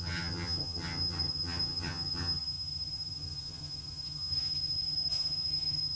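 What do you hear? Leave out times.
1988 Vulcan 2814 CNC vertical milling machine running with a steady high-pitched whine.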